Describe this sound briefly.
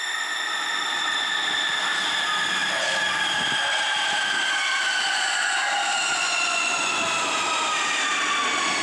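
Siemens Inspiro metro train arriving at a platform and braking to a stop: the traction motors whine in several tones that slide steadily down in pitch until the train halts.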